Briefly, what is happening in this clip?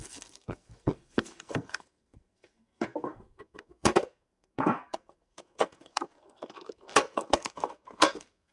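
Plastic wrap crinkling and tearing and a metal trading-card tin being handled and opened: irregular crinkles, taps and thunks with short pauses between them.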